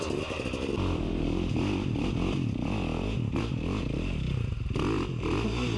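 Enduro dirt bike engine revving up and down in repeated bursts, with a few sharp knocks from the bike working over rough ground. The sound drops out abruptly near the end.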